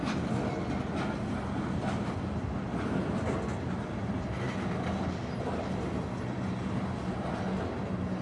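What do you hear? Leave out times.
Freight cars rolling past on steel wheels: a steady rumble of wheels on rail with an occasional sharp click.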